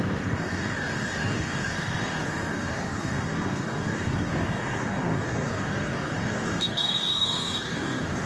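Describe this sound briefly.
Steady engine and road noise of a motorcycle riding through city traffic, with vehicle horns tooting now and then.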